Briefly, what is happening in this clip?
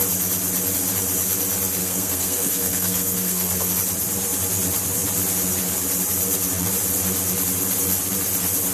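Ultrasonic tank with its transducers driving the water: a steady low hum with several overtones and a steady high hiss.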